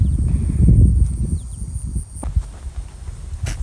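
Wind rumbling on the microphone, strongest over the first two seconds and easing after that, with a few faint high chirps and a single click near the end.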